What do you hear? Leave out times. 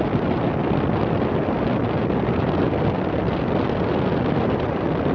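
Steady wind rush on the microphone of a moving vehicle, with the vehicle's running noise underneath.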